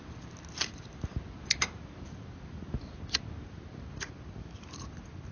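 Sharp plastic clicks and taps of fingers and fingernails on a hard plastic slime container as it is opened, about five separate clicks spread over the few seconds, over a low steady background noise.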